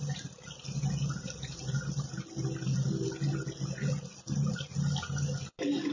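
Spring rolls deep-frying in hot oil in a steel kadai, the oil sizzling and crackling with fine bubbles. The sound drops out briefly about five and a half seconds in.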